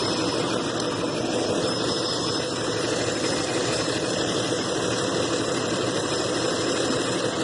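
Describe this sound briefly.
Garbage truck engine idling steadily, with a few brief knocks over it.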